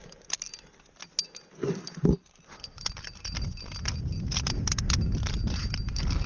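Metal climbing gear (carabiners and a spring-loaded cam on the rack) clinking and jingling as a cam with a quickdraw is handled and placed in a crack. A brief loud thump about two seconds in, and a steady low rumble comes up about halfway through.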